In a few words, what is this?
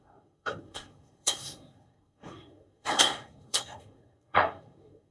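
spatula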